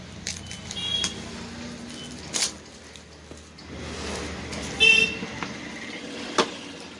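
Plastic shrink-wrap crinkling and crackling as it is peeled and handled off a cardboard phone box, with scattered light clicks and taps. About five seconds in, a short, loud, high-pitched tone cuts through, and a fainter one sounds near the start.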